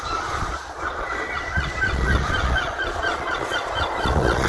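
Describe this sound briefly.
Birds calling.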